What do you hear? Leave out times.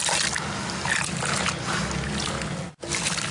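Hands sloshing and squeezing red dirt water in a basin, with gritty crackles and trickles as dry sand-cement chunks crumble into the water.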